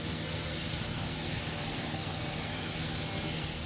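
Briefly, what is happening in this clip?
Light single-engine propeller plane's piston engine and propeller running steadily at cruise, heard from inside the cabin.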